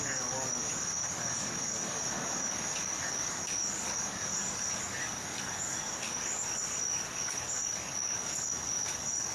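Insects trilling in a steady, unbroken high-pitched chorus, with a few faint ticks.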